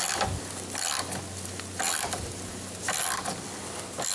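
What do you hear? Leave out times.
Small hand ratchet clicking as the nut on the negative battery terminal clamp is snugged down.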